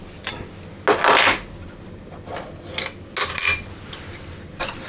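Steel hex key and metal parts clinking against a milling-machine vise: a short rattling clatter about a second in, then two sharp ringing metallic clinks about three and a half seconds in.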